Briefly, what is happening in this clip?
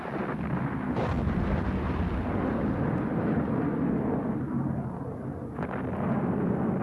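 Bomb explosions: a heavy, rolling low rumble with a few sharp cracks through it.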